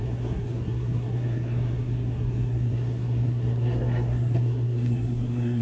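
A steady low hum of indoor background noise, with a few faint clicks; a second, slightly higher steady tone joins near the end.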